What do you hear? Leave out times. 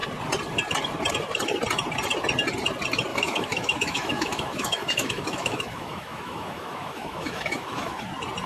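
Hand pump of a vintage Coleman 152 gas lantern being worked to pressurise the fuel tank.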